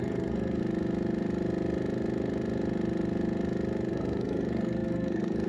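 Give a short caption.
A 16mm film projector running: a steady mechanical whir and hum with a fast, even flutter from its mechanism.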